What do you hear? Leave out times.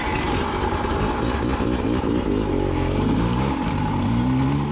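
Two-stroke engine of a 2016 KTM EXC 200 enduro bike, heard up close as it is ridden, its pitch rising and falling over and over as the throttle is opened and closed.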